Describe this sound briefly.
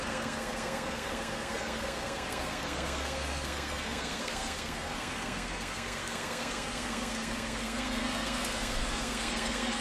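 City street traffic ambience: a continuous wash of traffic with a steady low hum underneath, as vehicle engines swell and fade several times while they pass.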